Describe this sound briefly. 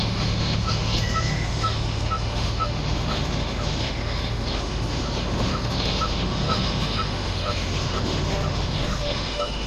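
Birds calling outdoors.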